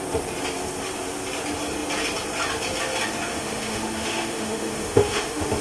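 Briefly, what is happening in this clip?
Volkswagen rally car's engine heard from inside the cabin, its note shifting up and down with the throttle under a constant rattling clatter.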